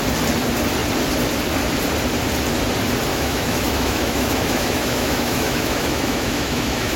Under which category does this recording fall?
Soundscapes > Nature